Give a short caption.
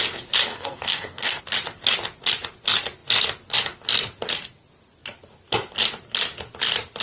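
Hand screwdriver driving wood screws into the pre-drilled holes of a wooden scarf loom frame.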